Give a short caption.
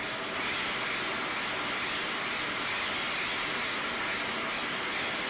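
Torch burner flame roaring steadily as it heats the boiler pot of a homemade Hero's steam engine (aeolipile): a loud, unbroken rushing noise.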